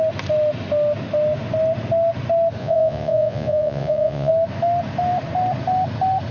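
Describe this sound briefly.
Glider's audio variometer.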